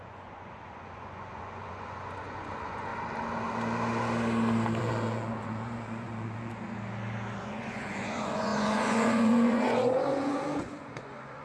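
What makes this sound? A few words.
car engine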